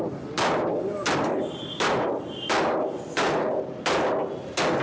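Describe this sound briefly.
A heavy steel spanner hammering the sealed lock on a truck's steel cargo door.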